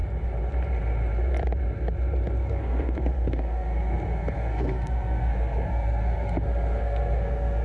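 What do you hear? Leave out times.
Steady low underwater rumble of a camera being towed through the water, with the towing boat's engine hum carried through the water as a few steady tones above it. Scattered faint clicks throughout.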